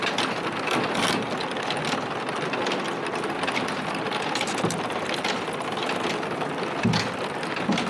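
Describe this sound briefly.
Steady mechanical rattling and clicking of machinery in a tile factory, with irregular sharp clicks and a few dull knocks.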